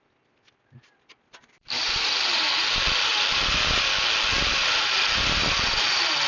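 Electric drill with a small bit boring into a wall, starting about one and a half seconds in and running loud and steady, its motor pitch wavering slightly under load. Before it, a few faint clicks and taps.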